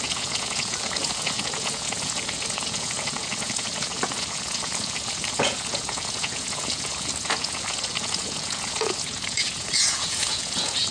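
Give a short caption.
A vegetable curry sizzling and bubbling in a metal karahi over a wood fire. A metal spatula stirs and scrapes against the pan with scattered sharp clinks.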